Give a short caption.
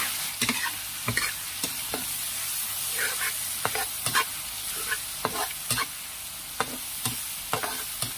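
Chili sambal with dried squid and green tomato sizzling in oil in a wok, with a steady hiss, while a metal spatula stirs it, scraping and clinking against the wok at irregular intervals.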